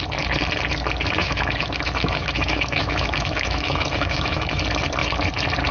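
Pigeon curry gravy simmering in a frying pan, a steady bubbling with many small irregular pops and ticks.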